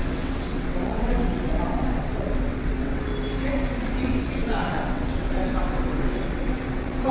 From the platform, Out of the station, Zoom H4n+ Soundman OKM II
Miaoli County, Taiwan